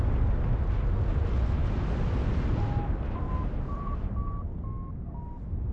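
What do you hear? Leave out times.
Wind buffeting the microphone in flight under a paraglider, a loud, steady rumble.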